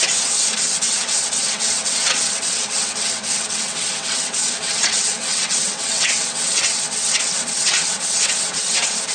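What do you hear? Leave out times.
Sandpaper on a flexible sanding block being rubbed by hand over a primed steel fender, in quick, even back-and-forth strokes that keep a steady rhythm throughout.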